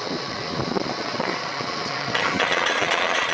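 Truck-mounted borewell drilling rig running steadily as the drill rod is raised out of the hole, a loud mechanical roar with a low hum. About two-thirds of the way in a louder rushing noise joins it.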